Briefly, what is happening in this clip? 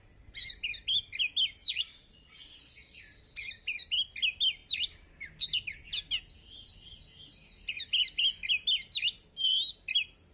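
Oriental magpie-robin (kacer) singing loudly in the fast, sharp 'konslet' style.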